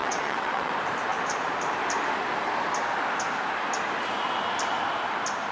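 Male scarlet-backed flowerpecker giving its staccato clicking call: short, sharp, high ticks at about two a second, irregularly spaced and sometimes doubled, over a steady background hiss.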